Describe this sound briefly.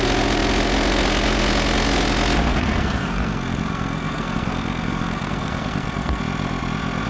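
Woodland Mills HM126 band sawmill's gas engine running at full throttle with the band blade driven.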